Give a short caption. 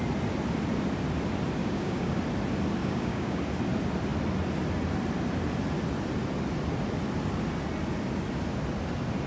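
Steady, even background rush of a large, quiet indoor shopping mall: air-handling and room noise with no distinct events.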